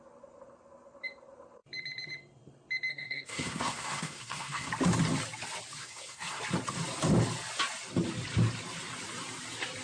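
A kitchen timer beeps once, then beeps in two quick runs, timing the noodles' 25-second boil. Then a tap runs hard into a stainless-steel colander in the sink while hands rub the cooked naengmyeon noodles under the water to wash off their starch.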